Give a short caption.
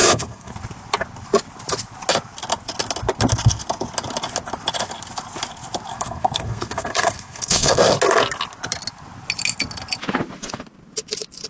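Metal tools and steel vise parts clinking, knocking and scraping by hand during reassembly of a machinist's mill vise.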